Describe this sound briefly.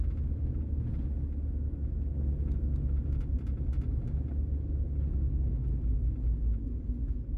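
Steady low rumble of a vehicle driving along a road: engine and road noise, with no change in pace.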